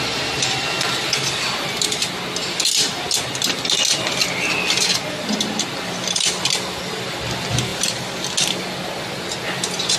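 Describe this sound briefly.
Stainless steel tongs clicking and clacking against a wire grill grate, in scattered sharp clicks, while tuna jaws are turned over charcoal. A low steady hum runs underneath.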